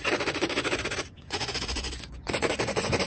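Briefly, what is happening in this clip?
A bare hacksaw blade sawing through a block of thermocol (expanded polystyrene foam).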